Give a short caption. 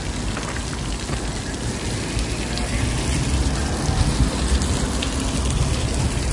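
Steady hiss of water spraying from a park splash-pad fountain, under a low, uneven rumble.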